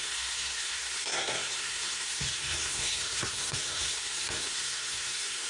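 Diced vegetables sweating in olive oil in a stainless steel stockpot, a steady sizzle. A wooden spoon stirs them and knocks against the pot a few times, loudest about a second in.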